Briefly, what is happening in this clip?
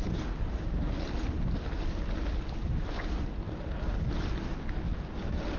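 Wind buffeting an action camera's microphone while a gravel bike rolls along a leaf-covered dirt path, with a steady low rumble of the tyres on the ground and a few faint ticks.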